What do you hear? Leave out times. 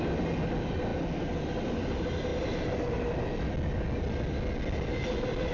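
Freight train's double-stack intermodal well cars rolling past close by: a loud, steady rumble of steel wheels on rail, with a steady ringing tone running through it.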